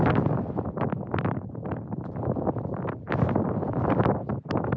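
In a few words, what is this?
wind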